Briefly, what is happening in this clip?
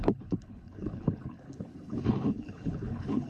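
Underwater recording of a scuba diver's breathing.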